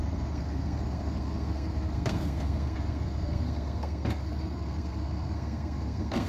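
Diesel locomotive engine running at a steady idle with a deep, even rumble. Three short sharp knocks come about two, four and six seconds in.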